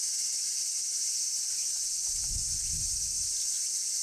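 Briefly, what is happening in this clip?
Cicadas shrilling in a steady, unbroken high-pitched drone, with a few brief low rumbles underneath.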